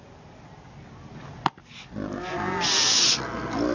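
A pitched baseball smacks into the catcher's mitt with one sharp pop about one and a half seconds in, over low stadium ambience. A long, drawn-out shout follows and runs to the end.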